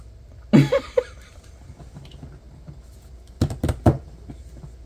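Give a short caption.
Paper stickers being peeled from their backing and pressed onto a notebook page.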